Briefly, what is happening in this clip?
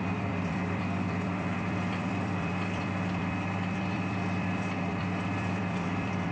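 Steady engine drone of the vehicle towing a ten-wheel hay rake through cut hay, holding an even pace with a deep hum.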